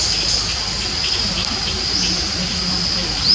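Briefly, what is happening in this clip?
Steady high-pitched drone of insects in the forest.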